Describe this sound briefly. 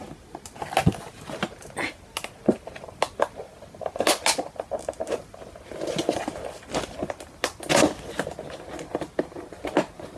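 Blister-pack toy packaging being pried and torn open: irregular crackling, crinkling and sharp snaps of plastic and card.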